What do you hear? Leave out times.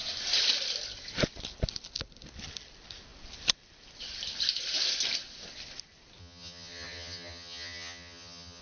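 Caver crawling through liquid mud and water.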